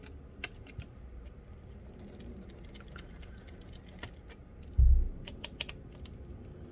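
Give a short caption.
Small clicks and ticks of a precision screwdriver backing the fan screws out of an Acer Nitro 5 laptop, with screws and tools tapping on the plastic and metal of the open chassis.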